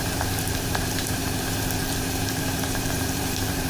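Onions and whole spices frying gently in oil in a pressure cooker, a quiet steady sizzle with a few faint crackles, over a steady low hum.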